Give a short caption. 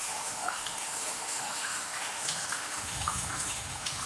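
Heavy rain falling steadily on paving: a dense, even hiss with many individual drops ticking through it.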